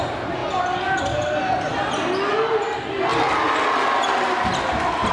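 Basketball being dribbled on a hardwood gym floor, with voices calling out across the gym.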